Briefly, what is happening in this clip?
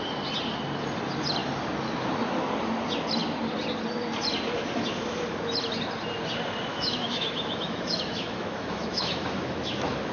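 Small birds chirping in short, repeated calls, over a steady low background rumble like distant town traffic.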